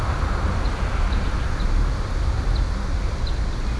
海濱路240-2號, North Dist., Hsinchu City - Facing the woods
Facing the woods, traffic sound, bird sound, Dog, Cicada cry, The sound of the garbage disposal field